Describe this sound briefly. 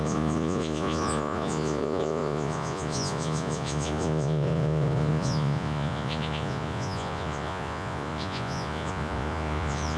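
Outdoor ambience: short, high chirps and trills repeat throughout, over the hum of a distant engine.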